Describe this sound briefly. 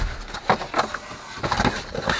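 Irregular knocking, clattering and rustling as someone moves about inside a Jeep's cabin and handles gear.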